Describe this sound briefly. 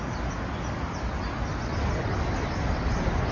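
Outdoor ambience: small birds chirping over and over, high-pitched, over a steady low rumble.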